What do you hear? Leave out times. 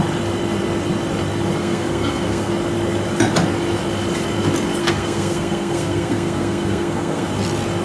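A steady machine hum at one constant pitch, like kitchen refrigeration or air conditioning, with a few light taps and paper rustles as paper towels are pressed over fish fillets on a plastic cutting board.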